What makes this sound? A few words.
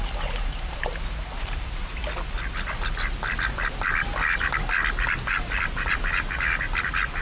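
duck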